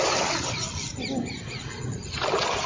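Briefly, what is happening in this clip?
Large hooked rohu carp splashing and thrashing at the surface near the bank, in bursts.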